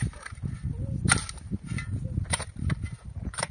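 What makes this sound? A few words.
knocking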